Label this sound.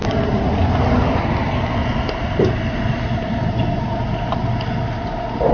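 vehicle engine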